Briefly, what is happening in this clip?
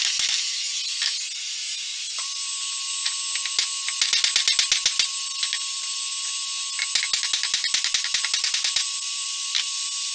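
Handheld electric heat gun blowing steadily, a high hiss with a thin steady whine from its fan, used to soften old glue in a chair joint.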